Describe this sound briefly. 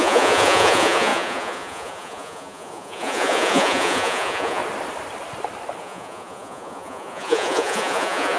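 Sea waves breaking on the shore.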